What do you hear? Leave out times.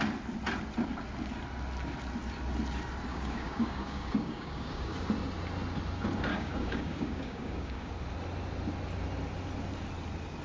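2009 Toyota Tacoma pickup driving slowly around a paved lot.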